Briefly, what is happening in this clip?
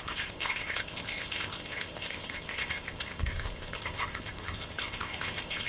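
Pet drinking fountain with water trickling and dripping into its bowl, a steady patter of small drips.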